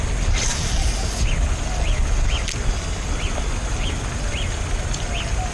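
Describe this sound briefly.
Wind rumbling on the microphone.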